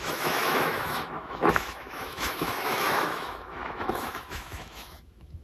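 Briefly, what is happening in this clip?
Stacked foam-soaked sponges squeezed and wrung by rubber-gloved hands.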